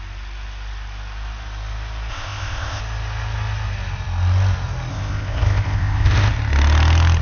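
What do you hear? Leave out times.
Yamaha Grizzly ATV engine approaching and growing steadily louder.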